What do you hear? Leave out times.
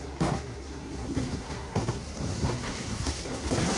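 Cardboard shipping boxes being opened and unpacked by hand on a metal roller conveyor: rustling cardboard and flaps, items and boxes knocking and clattering, with a few sharper bangs.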